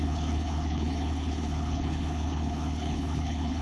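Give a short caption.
Single-engine propeller plane's engine and propeller droning steadily in cruise flight, heard from inside the cabin, with a strong low hum and no change in pitch or power.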